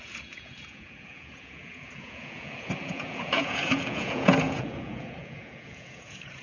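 A motor vehicle passing by: its noise swells over a few seconds, peaks about halfway through with a few sharp knocks, then fades away.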